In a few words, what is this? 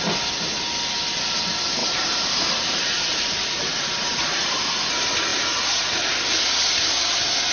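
steam locomotive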